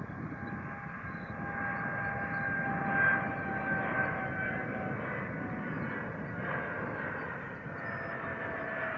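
Boeing 787 Dreamliner's jet engines at take-off power as it climbs out overhead: a steady jet roar with a low rumble and a whine that slowly falls in pitch, loudest about three seconds in.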